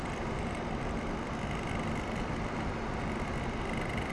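PC case fan running with a steady whir, a faint low hum and a thin high whine, which the owner takes for a failing fan bearing.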